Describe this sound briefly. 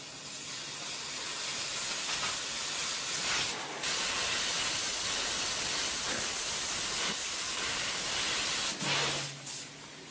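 Carbonated Coca-Cola hissing out under pressure through a slit that a red-hot knife blade has melted in the plastic bottle, the soda foaming and spraying out.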